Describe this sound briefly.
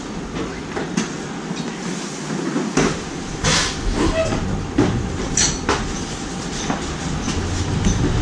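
Nova Bus LFSe battery-electric bus.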